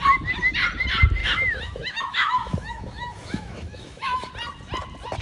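Young English yellow Labrador puppies whimpering, a run of short, high-pitched whines in quick succession.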